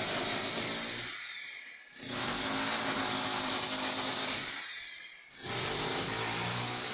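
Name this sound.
power tool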